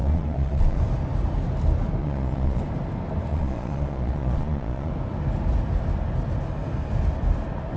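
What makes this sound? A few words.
car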